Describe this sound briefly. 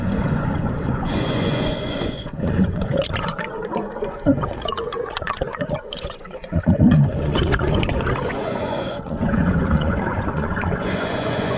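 Atomic scuba regulator breathing underwater.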